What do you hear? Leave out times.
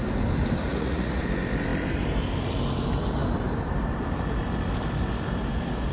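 Steady city road traffic, with vehicles passing.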